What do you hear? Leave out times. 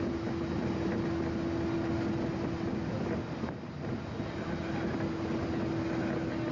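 Aoimori Railway electric train running at speed, heard from inside the car: a steady rumble of wheels on rail with a hum that comes and goes.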